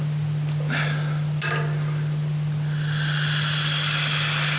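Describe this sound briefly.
Stored wood gas hissing out of a tank valve into a plastic bag.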